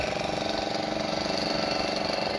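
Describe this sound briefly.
Small fishing boats' engines running steadily as the boats pass under the bridge, a continuous engine drone with a held hum.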